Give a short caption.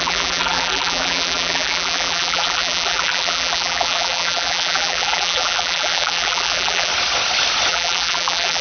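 Steady trickle of running water from a backyard pond's small waterfall and stream: an even, unbroken hiss.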